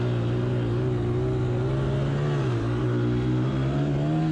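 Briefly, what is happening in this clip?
Small single-cylinder pit bike engine running hard at high revs, holding a fairly steady note with small rises and dips.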